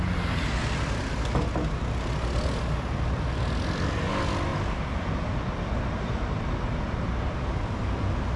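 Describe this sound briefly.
Steady city street traffic noise.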